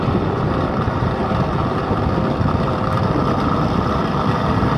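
Electric stand fan running: a steady, loud rumbling rush of motor and moving air, with a faint steady hum.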